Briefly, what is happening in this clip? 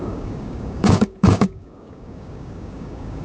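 An airsoft submachine gun firing single shots at targets, one of them a metal pan of water.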